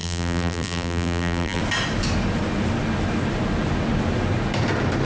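Stir-frying in a steel wok: sharp metal clinks and scrapes of a spatula against the wok, a few around one to two seconds in and one near the end, over a steady rushing noise from the gas range and extractor hood.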